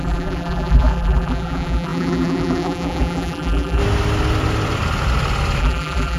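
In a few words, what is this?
truck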